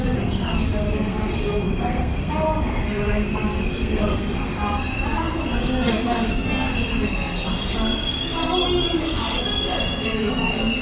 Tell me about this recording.
in the station platform, Station information broadcast, The train passed